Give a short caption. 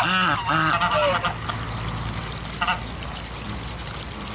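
Waterfowl calling.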